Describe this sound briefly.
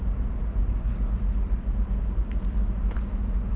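Wind buffeting the microphone.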